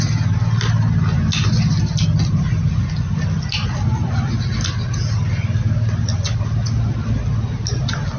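A person chewing crunchy food with the mouth closed: scattered sharp crunches and clicks, roughly one a second, over a steady low hum.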